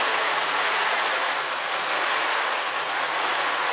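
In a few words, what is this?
car engine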